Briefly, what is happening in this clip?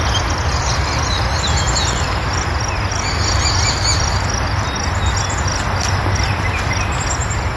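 Open meadow ambience: scattered short bird chirps and trills over a steady hiss, with a low rumble underneath.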